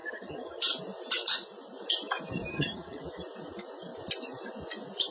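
Airliner cabin noise while the aircraft taxis: a low, uneven rumble with scattered light clicks and rattles.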